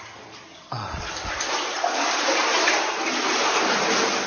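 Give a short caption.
Shallow water splashing and trickling on a cave floor.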